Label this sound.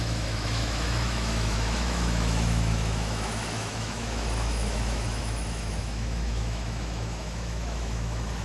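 vehicle engine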